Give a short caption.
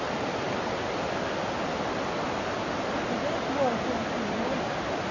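Steady rushing of a waterfall, an even hiss of falling water.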